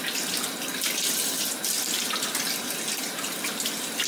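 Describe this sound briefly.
Kitchen tap running into a stainless steel sink while a raw chicken leg quarter is rinsed under it, with irregular splashes as the water hits the meat.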